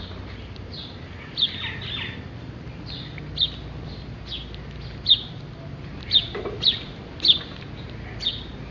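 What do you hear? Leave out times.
A flock of house sparrows chirping.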